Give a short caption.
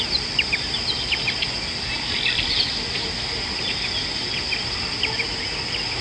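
Bush ambience: a steady high-pitched insect drone.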